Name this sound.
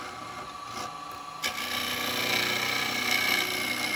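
wood lathe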